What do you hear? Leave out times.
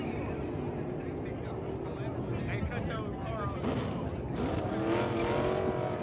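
NASCAR stock car V8 engines running on the track as cars go by, with a crowd of spectators cheering and shouting over them.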